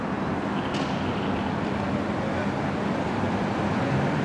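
Slow-moving cars approaching along the road, with steady engine and road noise and a low hum. There is a single short click about a second in.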